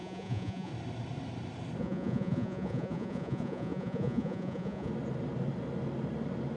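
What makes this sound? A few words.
car interior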